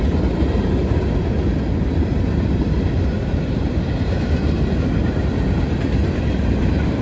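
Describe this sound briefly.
Freight cars of a loaded rock train rolling past.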